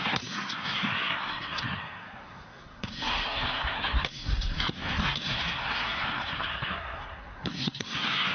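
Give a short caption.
Rifle shots from a firing line of competition service rifles.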